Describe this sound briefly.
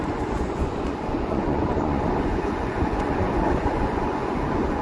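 Steady road and engine noise of a moving vehicle, heard from inside it.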